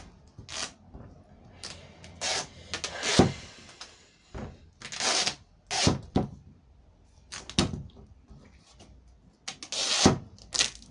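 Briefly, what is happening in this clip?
Duct tape being pulled off the roll and wrapped around a football: a run of irregular rips and crackles.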